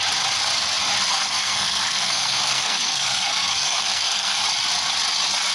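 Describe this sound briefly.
Toy RC drift off-road truck's small electric drive motors and gears whining loudly as it drives. The whine stops for a moment several times and starts straight back up.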